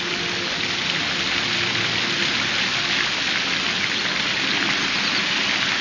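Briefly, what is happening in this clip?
Steady hiss of falling, splashing water.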